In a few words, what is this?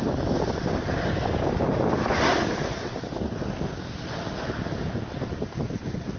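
wind noise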